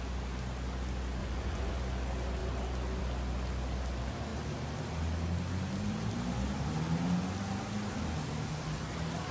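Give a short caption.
Heavy rain pouring steadily onto a street, with traffic on the wet road.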